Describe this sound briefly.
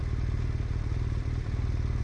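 BMW R1200R LC's liquid-cooled boxer twin running steadily at low revs.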